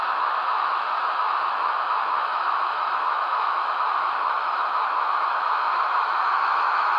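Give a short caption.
The sound decoder of a Märklin/Trix HO-scale SBB Ae 6/6 electric locomotive model plays the locomotive's running sound through its small speaker: a loud, steady rush of blowers and electrics.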